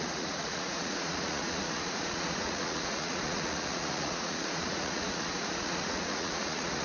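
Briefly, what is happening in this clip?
Waterfall pouring into a rocky gully: a steady, unbroken rush of falling water.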